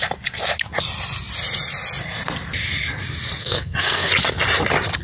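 Close-up eating sounds of cooked eel: flesh and crisp skin being pulled apart, bitten and chewed, heard as quick sharp crackles and smacks over a steady hiss.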